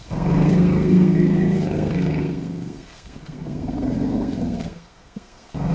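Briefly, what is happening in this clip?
Lions growling: a run of about five deep, drawn-out growls with short pauses between.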